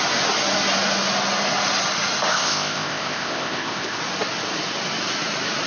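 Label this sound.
ambient noise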